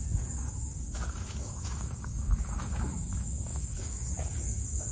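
Footsteps on a hiking trail, faint irregular steps, under a steady high-pitched drone of insects, with a low rumble underneath.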